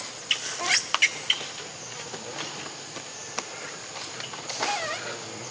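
Infant macaque crying: thin, high-pitched squeals that sweep up and down in pitch, a few in the first second and a half and another burst about five seconds in.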